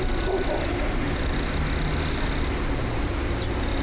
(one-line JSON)
{"title": "Chevaline, France - Paysage de Chevaline", "date": "2022-08-16 17:40:00", "description": "Depuis la cabane n°3 Pré du trot au dessus de Chevaline. Festival des cabanes 2022. Interprétation improvisée en tant que xylophone. Non comprise dans ce son.", "latitude": "45.76", "longitude": "6.22", "altitude": "602", "timezone": "Europe/Paris"}